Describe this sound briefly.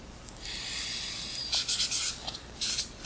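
Marker writing on a whiteboard: a run of short, irregular scratchy strokes.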